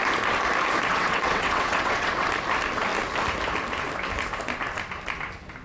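An audience applauding, the clapping thinning out and dying away about five and a half seconds in.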